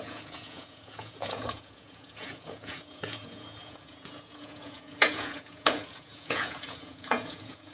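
A spoon stirring a thick mushroom and pea curry in a steel pan, scraping and knocking against the metal in quick strokes from about halfway through, over a faint sizzle.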